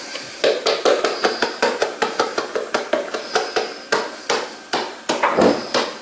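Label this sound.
spice shaker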